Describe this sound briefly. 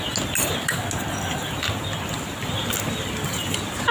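Chickens squabbling.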